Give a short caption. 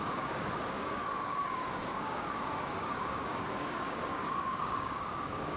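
A siren holding one slowly wavering pitch over a steady hiss of noise.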